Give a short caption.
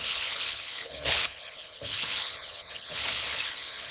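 Flour-dredged Black Sea gobies sizzling as they fry in hot oil in a frying pan, a steady hiss that swells at times. Forks turning the fish give a few light clicks against the pan.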